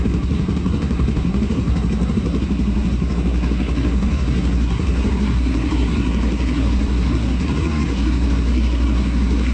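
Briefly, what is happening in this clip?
Suzuki DR-Z400SM's single-cylinder four-stroke engine idling steadily, freshly started after an oil change and coolant top-up.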